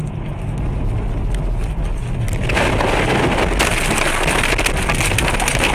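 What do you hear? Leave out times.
Dashcam audio from inside a moving car: steady road and engine rumble that slowly grows louder.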